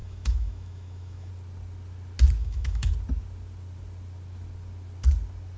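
Keystrokes on a computer keyboard, each with a dull thud: two single taps, a quick run of several a little under halfway, and one more near the end, over a steady low hum.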